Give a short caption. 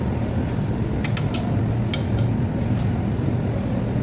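Scattered metallic clicks and clinks of a long-handled socket wrench on the cylinder-head bolts of a bare Nissan V6 engine being tightened, over a steady low rumble.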